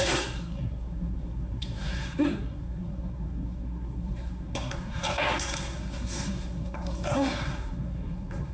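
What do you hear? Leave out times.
A metal fork clicking and scraping on a plate of spicy instant noodles in scattered taps.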